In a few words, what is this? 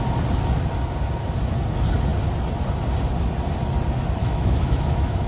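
vehicle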